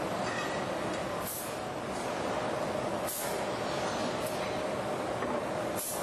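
Steady factory machinery noise from an automated adhesive-dispensing robot cell and its roller conveyor: a constant hum with a held mid tone, broken a few times by short, sharp hisses of air.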